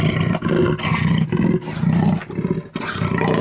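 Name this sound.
big cat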